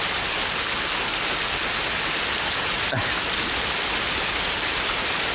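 Steady rushing of a shallow creek's current, an even hiss of moving water. About three seconds in, one short sound slides down in pitch.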